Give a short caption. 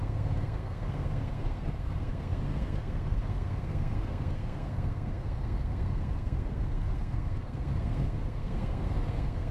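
Motorcycle engine running steadily at cruising speed, a constant low drone mixed with wind and road noise.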